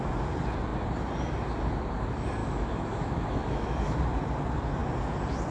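Steady low rumble of outdoor background noise, with no single clear source.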